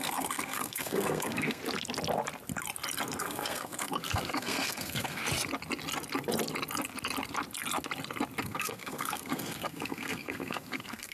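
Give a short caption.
Spicy stir-fried pork tripe and melted cheese sizzling and bubbling on an electric griddle: a steady crackle of many tiny pops.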